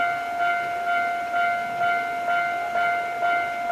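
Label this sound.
crossing bell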